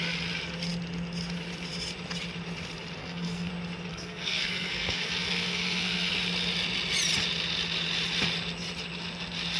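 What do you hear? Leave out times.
Electric motors and geared drivetrains of 1/10-scale RC rock crawlers whining as they crawl up a rock crack, with tyres scrabbling on stone.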